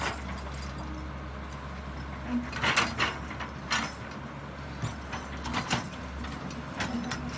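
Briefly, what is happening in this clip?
Cat E110B hydraulic excavator's diesel engine running steadily while it digs.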